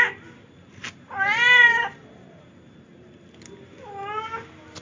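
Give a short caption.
A young kitten meowing loudly over and over.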